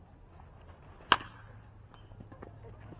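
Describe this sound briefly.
A metal baseball bat hitting a pitched ball.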